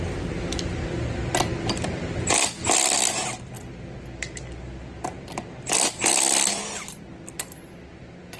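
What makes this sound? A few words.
impact wrench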